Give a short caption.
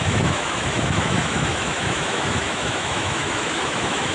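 Fast mountain stream rushing over boulders, with a waterfall close behind: a steady, unbroken rush of water.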